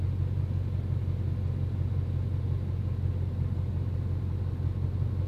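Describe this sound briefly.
Pickup truck running, heard from inside the cab: a low, steady engine and road rumble.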